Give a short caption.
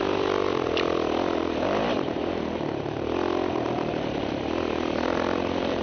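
Dirt bike engine heard from on board while riding a rough trail.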